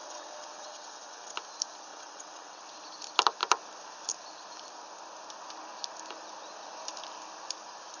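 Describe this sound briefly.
A hawfinch cracking and picking over sunflower seeds on a feeder tray: irregular sharp clicks and cracks, some in quick clusters, over a faint steady hiss.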